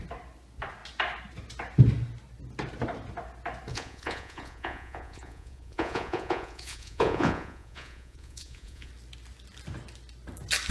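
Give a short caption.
Household handling noises: an irregular run of knocks and thumps with rustling in between.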